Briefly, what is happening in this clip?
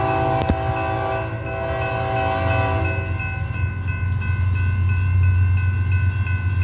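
Diesel locomotive air horn sounding several notes together over the low rumble of the approaching train.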